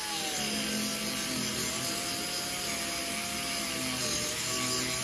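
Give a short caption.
Small air-powered grinder with an abrasive disc grinding down rivet heads on sheet-metal bodywork. It gives a steady high whine over a harsh grinding hiss.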